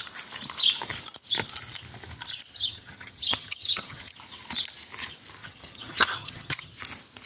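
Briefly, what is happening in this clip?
Golden retriever chewing on a wooden stick: irregular crunches, cracks and clicks of the wood between its teeth.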